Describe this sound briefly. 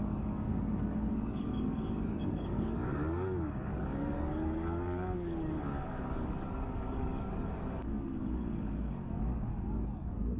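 Sport motorcycle engine running under way, its pitch rising and falling several times as the throttle opens and closes, over steady wind rush on the microphone.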